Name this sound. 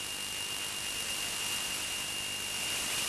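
radio static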